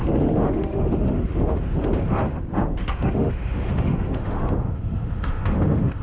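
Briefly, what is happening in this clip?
Mountain bike rolling fast down a dirt and gravel trail: wind buffeting the camera microphone over tyre noise, with knocks and rattles from the bike as it runs over bumps.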